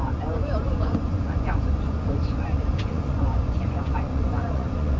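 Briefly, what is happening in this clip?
Steady low rumble of a bus's engine and tyres heard from inside the cabin as it drives, with faint voices of people talking in the background.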